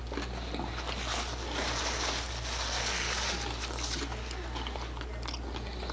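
A person chewing a mouthful of food close to the microphone, with small wet clicks and a rougher stretch of chewing noise in the middle.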